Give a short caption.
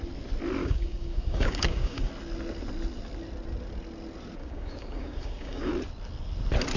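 Mountain bike ridden fast down a dirt trail, heard from a camera on the rider: rushing tyre and wind noise with knocks and rattles of the bike over bumps, and a few short yelps that rise and fall.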